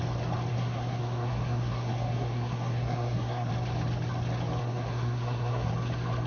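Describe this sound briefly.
Aquarium sponge filter running: steady bubbling and trickling water over a constant low hum.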